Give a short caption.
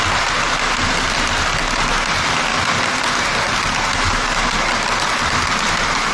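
HO scale model trains running on KATO Unitrack. A steady whirr of motors and wheels comes first, as a freight train of tank cars rolls past.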